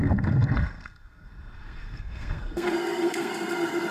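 Water rushing and bubbling as a diver plunges in. Then, about two and a half seconds in, a steady underwater motor hum with a whine from divers' underwater scooters running.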